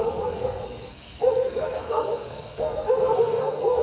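Repeated short hooting animal calls, coming in quick runs of several notes with brief gaps between the runs.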